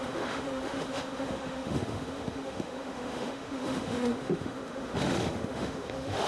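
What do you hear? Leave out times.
A disturbed honey bee colony buzzing around its opened nest: a steady, even hum.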